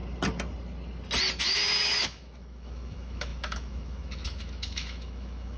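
Cordless drill/driver spinning briefly to drive a screw into the refrigerator's rear cover panel: a short burst, then a steady whir of about a second. Scattered clicks of handling around it over a steady low hum.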